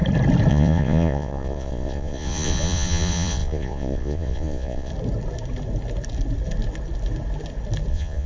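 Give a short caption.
Underwater ambience picked up by a camera in its housing: a steady low rumble and water noise with faint ticking.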